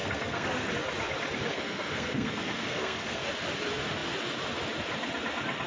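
Steady running noise of a river passenger launch under way: its diesel engine, with water and wind rushing past. About two seconds in there is one short, louder falling tone.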